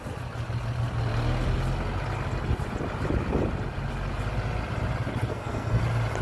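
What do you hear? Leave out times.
Diesel engine of a dump truck running steadily.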